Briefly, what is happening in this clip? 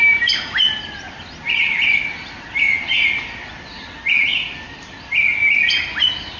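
Dawn chorus of songbirds, many chirps and short songs overlapping without a break.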